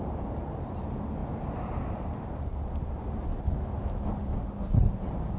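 Steady low background rumble of an outdoor car lot, with one brief thump about four and a half seconds in.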